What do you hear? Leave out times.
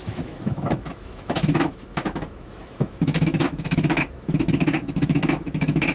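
Carpenter's hammer knocking nails into a wooden support batten and the plywood sides of a bed box.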